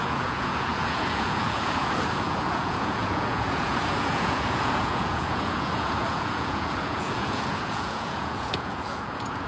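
Steady rushing background noise, like distant road traffic, swelling a little around the middle and easing off near the end, with a single click at the very start.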